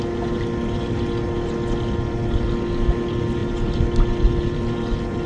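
Small electric motor aboard a bass boat running with a steady hum at several fixed pitches, over a low rumble. Two short low bumps come about four and a half seconds in.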